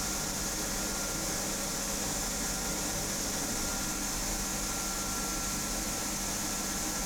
Soundscapes > Indoors
Industrial plant atmos 4 of 4
Field recording (4 of 4) of an industrial water plant containing electric pumps and water purification equipment. Recorded with Tascam DR-05